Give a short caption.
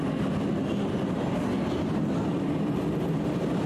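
Sydney Trains Waratah double-deck electric train pulling out of the platform, a steady rumble of wheels and running gear as the carriages roll past.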